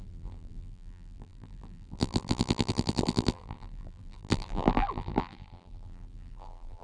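Paintball marker firing a rapid burst of about eighteen shots in just over a second, then a single loud crack about a second later, followed by a short voice.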